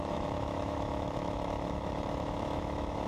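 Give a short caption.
Motor vehicle engine accelerating through the gears.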